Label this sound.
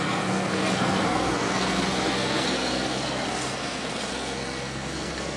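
motor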